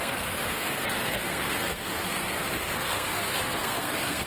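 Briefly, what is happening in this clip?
Wind buffeting the microphone of a camera on a high-performance powerboat running at speed, mixed with the rush of water and spray along the hull: a loud, steady rush.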